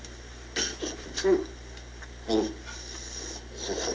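Four or five short, muffled breaths and grunts from a man biting down on a mouth guard, about a second apart, over a steady low hum.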